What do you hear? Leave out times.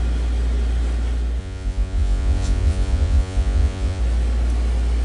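A steady low rumble that does not change, with a few faint light clicks.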